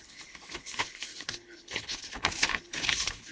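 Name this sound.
paper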